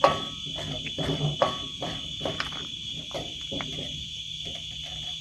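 Crickets chirping steadily in a continuous high trill, with a wooden spoon scraping and knocking now and then against a cast-iron skillet as charring egg yolks are stirred.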